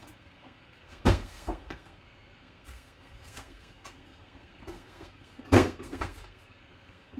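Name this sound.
cardboard box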